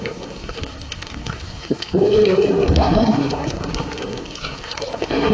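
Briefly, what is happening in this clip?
Muffled underwater water noise picked up by a waterproof camera held below the surface: irregular gurgling and sloshing that swells and fades.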